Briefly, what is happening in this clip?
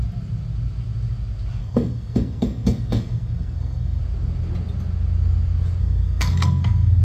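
Espresso machine pump running with water flowing through the E61 group head.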